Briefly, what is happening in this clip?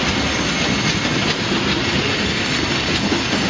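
A freight train of tank cars, covered hoppers and boxcars rolling past close by, with a steady rumble and clatter of wheels on the rails and a few brief high wheel squeals.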